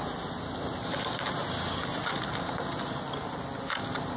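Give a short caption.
Handling noise from copper electrodes being bent together by hand.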